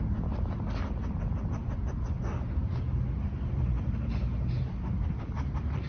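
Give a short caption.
A Staffordshire terrier scratching and scraping at dry dirt while digging, an irregular scatter of faint scratchy clicks over a low steady rumble.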